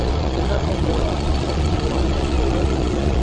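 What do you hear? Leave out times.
A van's engine running slowly, with a steady hum, under the low murmur of a large crowd walking on a street.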